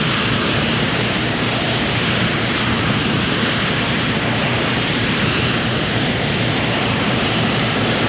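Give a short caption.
Steady engine drone over a wide rushing noise.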